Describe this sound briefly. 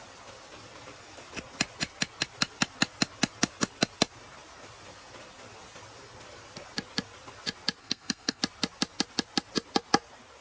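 Sharp knocks: a few single ones.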